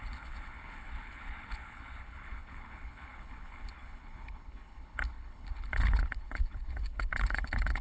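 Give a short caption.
Cyclocross bike rolling down a dry dirt singletrack: tyres on loose dirt, and the bike rattling with sharp knocks as it hits bumps, over a steady low rumble.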